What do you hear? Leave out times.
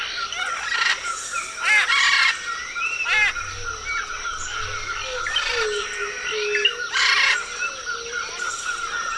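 Tropical forest ambience: many birds chirping and whistling over a steady, rapidly pulsing insect trill.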